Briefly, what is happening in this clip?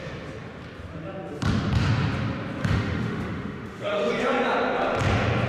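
Basketball being dribbled and bouncing on a sports-hall floor during a half-court game, with players' voices calling out over the play.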